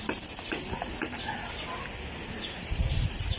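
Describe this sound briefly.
Gloved hands working soil into a small plastic pot.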